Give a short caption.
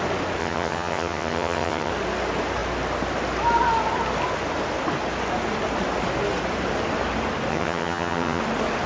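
Steady rushing of a stream, an even hiss of flowing water.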